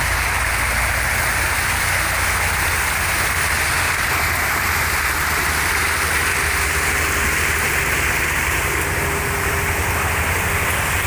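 Steady rush of running water, with a low rumble underneath. A faint steady hum comes in about halfway through and fades before the end.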